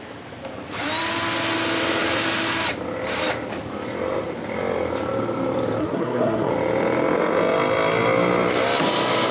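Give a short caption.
Cordless drill boring holes in a plywood board.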